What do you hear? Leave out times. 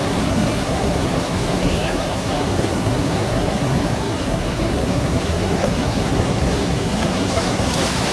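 Steady rush of choppy, wind-driven surf breaking and washing in, with wind noise on the microphone.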